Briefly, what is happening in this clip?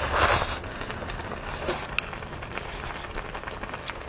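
Close-miked eating of spicy instant noodles.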